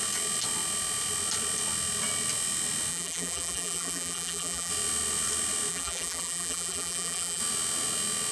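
Refrigeration vacuum pump running steadily with a high whine, with a few sharp clicks as snips cut into a cardboard refrigerant carton, two of them close together about two-thirds of the way in.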